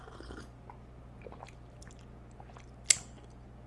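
Sipping and swallowing from a mug, with small wet mouth clicks, then one sharp clack about three seconds in as the mug is set down.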